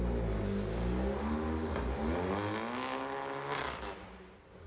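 Volkswagen Polo 1.4 turbo petrol engine, loud through a tuned exhaust with a downpipe and mostly straight pipe. The engine note falls for about two seconds, then revs up and peaks in a short sharp crack, and fades as the car pulls away.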